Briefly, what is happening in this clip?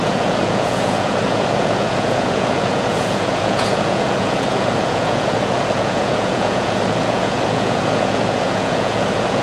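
Steady, even rushing noise with no clear pitch, broken now and then by a few faint ticks.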